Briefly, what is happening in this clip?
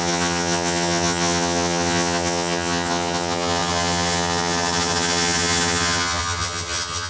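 Exmark Turf Tracer walk-behind mower's engine running steadily as the mower is pushed across the lawn.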